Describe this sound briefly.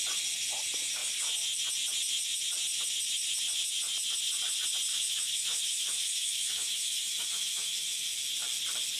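Loud, unbroken chorus of cicadas: a dense, high, rapidly pulsing buzz that swells and eases slightly but never stops.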